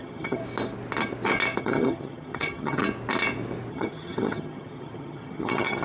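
Light metallic clinks and taps of an 82 mm forged aluminium piston being handled against a metal head gasket on an engine block: a quick run of clinks in the first few seconds, a few more around four seconds in, and a short cluster near the end.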